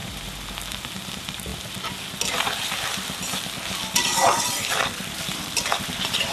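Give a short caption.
Sliced shallots sizzling in hot mustard oil in a steel karahi, with a steady frying hiss.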